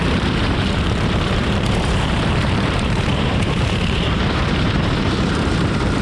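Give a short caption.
Go-kart's Predator 425 single-cylinder engine running steadily during a dirt-track race, heard from a camera mounted on the kart's bodywork.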